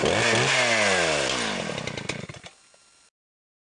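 Chainsaw engine revved in quick bursts, its pitch sagging after each, then winding down and fading out about three seconds in.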